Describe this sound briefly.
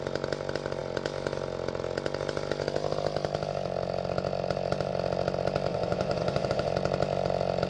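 McCulloch Pro Mac 1010 two-stroke chainsaw engine running without cutting.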